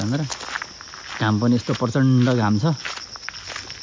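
A man talking in short bursts, at the start and again from about one and a half to three seconds in, over footsteps on a gravel path. A steady high-pitched insect drone runs underneath.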